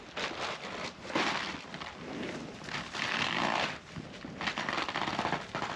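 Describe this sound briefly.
A cow mooing.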